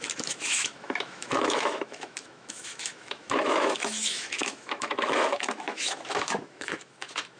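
Adhesive tape runner drawn across a paper panel in several short strokes, with light clicks and paper handling between them.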